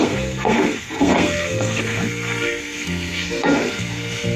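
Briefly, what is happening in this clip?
Wooden spatula scraping and knocking against a wok in repeated strokes while stir-frying, over a steady sizzle of hot oil.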